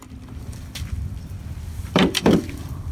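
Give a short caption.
A hammer striking a plastic calculator lying on a glass tabletop, breaking it apart.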